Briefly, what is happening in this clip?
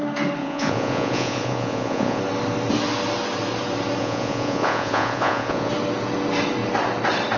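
A marking pen scratching as it traces around a card pattern on sheepskin leather, with the stiff card rustling and tapping as it is handled and moved. A steady workshop hum runs underneath.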